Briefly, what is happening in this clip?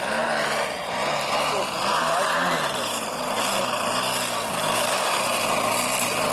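The GP 123 engine of a large RC Extra aerobatic model plane and its propeller.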